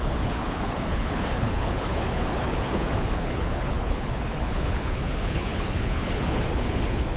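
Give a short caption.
Ocean surf washing onto the beach.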